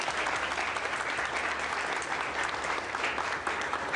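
Audience applauding: a sustained round of many hands clapping.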